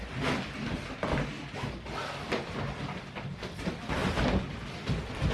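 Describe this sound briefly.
A large cardboard mattress box is tipped upright and dragged, its cardboard flaps and sides scraping and knocking, as a rolled, plastic-wrapped memory-foam mattress slides out, with the wrapping crinkling.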